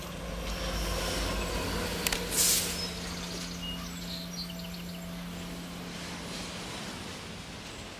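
A heavy vehicle passing close by: a low rumble that is loudest about a second in, then steady running noise that slowly fades.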